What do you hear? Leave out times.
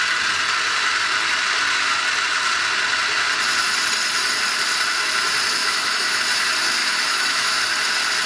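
Metal lathe running with a steady whine, its chuck spinning while a cutting tool turns a mild steel blank.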